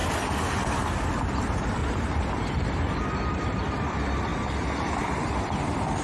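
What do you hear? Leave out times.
City street ambience: a steady low rumble of traffic.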